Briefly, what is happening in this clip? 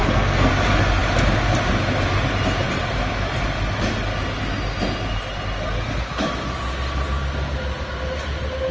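GWR Class 150 Sprinter diesel multiple unit pulling away and running past.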